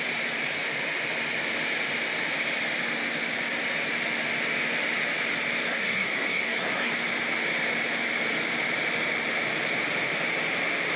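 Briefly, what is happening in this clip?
Boeing 737-800's CFM56 turbofan engines at taxi power: a steady jet whine over a loud rush of air.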